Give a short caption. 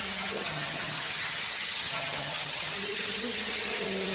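Water pouring down from above and splashing into a concrete storm-drain chamber: a steady, loud rush, with a low, indistinct murmur underneath.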